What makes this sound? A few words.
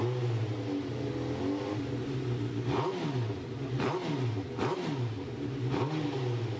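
motorcycle engine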